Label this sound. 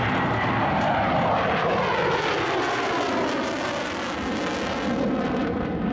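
jet aircraft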